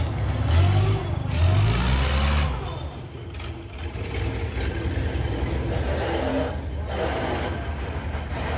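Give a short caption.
A diesel engine running steadily, revving up and easing off a few times.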